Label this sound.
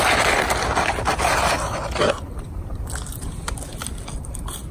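chewing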